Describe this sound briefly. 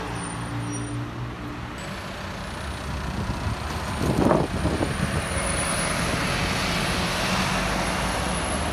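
Road traffic passing on a city street, with a steady mix of engines and tyres.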